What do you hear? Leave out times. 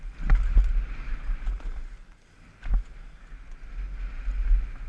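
Downhill mountain bike ridden fast over a loose, dusty dirt trail, recorded from a helmet-mounted camera: wind buffets the microphone while the tyres roll and skid over the dirt and the bike rattles.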